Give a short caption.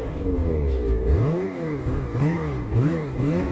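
Ski-Doo snowmobile's two-stroke engine under hard, changing throttle.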